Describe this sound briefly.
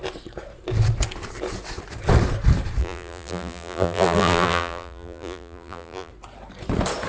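A person chewing and biting fresh herb leaves and curry close to the microphone.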